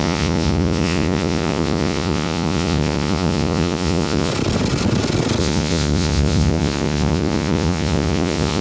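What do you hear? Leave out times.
Steady, loud rumble of Norfolk Southern diesel freight locomotives running past.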